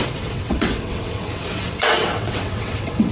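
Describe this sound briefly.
Handling noise from food being packed: a metal spoon scooping rice in a large aluminium pot and plastic bags being handled. It comes as a few scattered clicks and knocks.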